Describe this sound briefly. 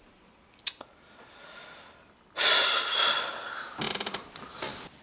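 A person sipping noisily from a small porcelain cup, several slurps and breaths one after another.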